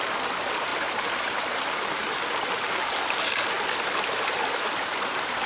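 Shallow forest stream babbling over rocks and boulders: a steady rush of water. A brief faint high sound a little past halfway.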